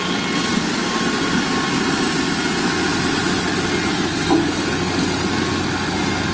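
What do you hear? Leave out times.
Single-drum road roller's diesel engine running as its steel drum rolls over loose crushed stone: a steady mechanical rumble with a rattle and a few sharp knocks.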